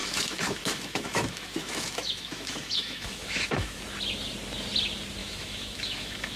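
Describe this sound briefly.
Scuffs, rustles and sharp snaps of people clambering over a stone garden wall through shrubs, a few of them louder.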